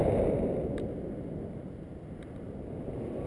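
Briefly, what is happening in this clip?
Wind rushing over the handheld camera's microphone as a paraglider flies.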